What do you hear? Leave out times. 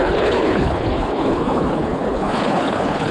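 Small waves washing and breaking in shallow surf, with wind noise on the microphone.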